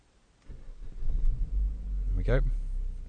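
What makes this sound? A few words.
car engine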